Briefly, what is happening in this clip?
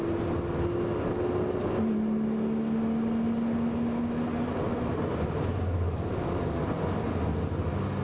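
BMW Z3 2.8's straight-six engine pulling hard through the gears, heard from inside the cabin: its pitch climbs steadily and drops back at each of several gear changes, over continuous road and wind noise.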